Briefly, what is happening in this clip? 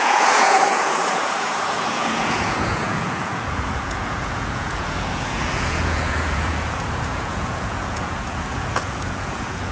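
Road traffic.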